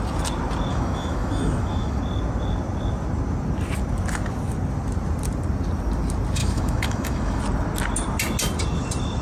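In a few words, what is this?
insect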